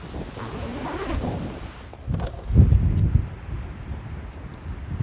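Wind buffeting an outdoor microphone, an uneven rushing with a strong low gust about three seconds in.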